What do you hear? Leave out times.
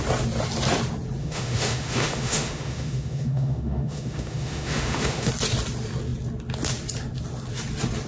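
Packing wrap being pulled off and crumpled as a new handbag is unwrapped.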